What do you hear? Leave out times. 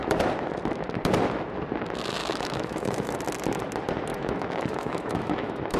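Fireworks going off.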